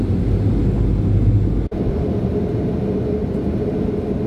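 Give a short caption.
Steady low rumble of jet airliner noise.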